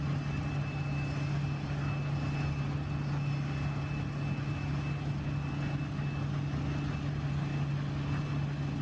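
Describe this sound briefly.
New Holland combine harvester running steadily as it harvests, a loud deep engine hum with a thin high whine over it for much of the time.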